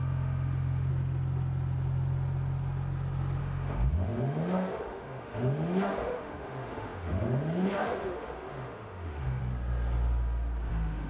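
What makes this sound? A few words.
car engine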